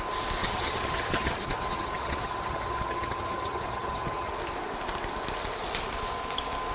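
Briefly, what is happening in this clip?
Breaded fish cakes shallow-frying in hot oil in a frying pan.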